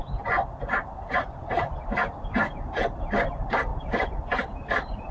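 Wooden dowel tip sanded back and forth on a sanding block, a short scratchy stroke about two or three times a second. This blunts the too-sharp point of a homemade tapestry needle.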